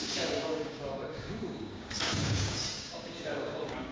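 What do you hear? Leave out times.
Heavy thuds of gloved punches and kicks landing in full-contact sparring.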